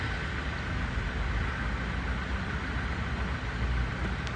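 Steady outdoor ambience: a continuous low rumble like distant traffic, with a steady high-pitched hum over it and a faint click near the end.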